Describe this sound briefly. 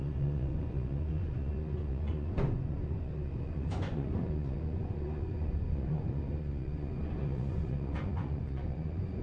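Vintage electric train heard from inside the driver's cab.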